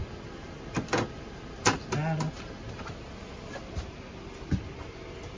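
A few sharp plastic clicks and knocks from the fold-down plastic cover of an RV power converter and breaker panel being handled and shut.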